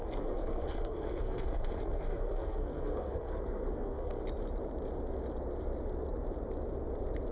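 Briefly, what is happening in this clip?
Steady low outdoor rumble.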